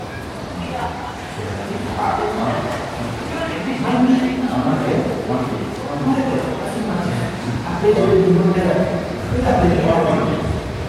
Saint Louis, Senegal - Wolof Language Class
Ambient recording of a Wolof language class at Waaw Centre for Art and Design. Recorded on a Zoom H4 recorder.
Rao, Saint-Louis, Senegal, 10 April 2013